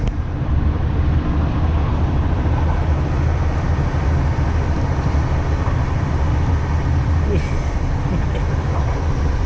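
Passenger train running, a steady low rumble heard from inside the carriage, with passengers' voices mixed in.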